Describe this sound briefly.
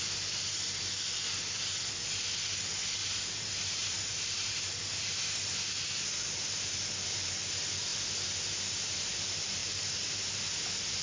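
Richpen 213 airbrush with a 0.3 mm nozzle hissing as it sprays paint.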